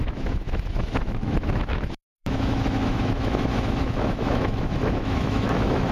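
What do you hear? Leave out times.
Twin Johnson outboard motors running at speed under heavy wind buffeting on the microphone, with a steady low engine hum beneath the rush.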